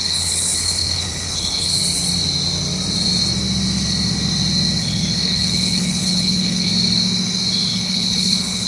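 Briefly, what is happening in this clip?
Evening chorus of crickets and other insects: a steady high trill.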